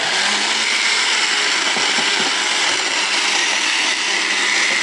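Magic Bullet blender running steadily, blending a mix of chocolate, peanut butter and bacon bits; it starts suddenly and cuts off just before the end.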